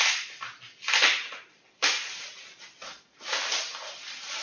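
Plastic wrapping crinkling and rustling in several bursts as a bottle is unwrapped by hand.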